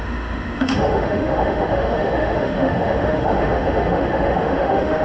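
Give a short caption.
Harrison Alpha 400 CNC lathe spindle running in the medium range of its three-speed geared headstock, driven by an AC vector drive.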